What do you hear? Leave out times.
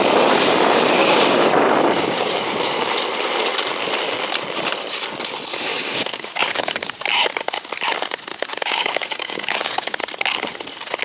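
Nordic skates gliding and scraping over natural lake ice, with many sharp clicks from ski-pole tips striking the ice.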